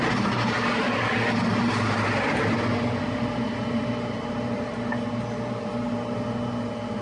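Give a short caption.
Outdoor background noise: a steady low mechanical hum.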